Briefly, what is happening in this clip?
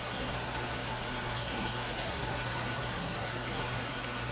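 Steady room hum and hiss, with a few faint clicks of laptop keys being typed.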